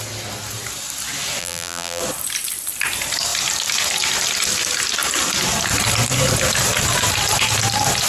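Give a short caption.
Cauliflower chapli kababs shallow-frying in hot oil in a pan.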